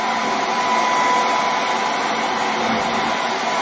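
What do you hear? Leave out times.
Vacuum cleaner running steadily: an even rush of air with a constant high whine.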